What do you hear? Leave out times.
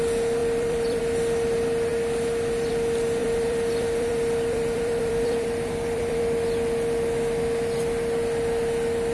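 Heavy crawler crane running under load while hoisting, a steady machine hum with a constant high whine from its engine and hoist drive.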